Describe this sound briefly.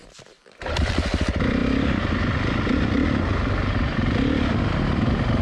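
450 single-cylinder four-stroke dirt bike engine, heard from the rider's helmet camera.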